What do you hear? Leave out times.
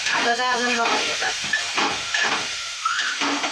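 A steel ladle stirs chopped vegetables and drumstick pieces in a metal pot, clinking and scraping against the pot again and again over a steady sizzle of the vegetables cooking.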